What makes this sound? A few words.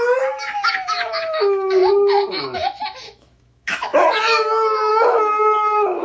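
dog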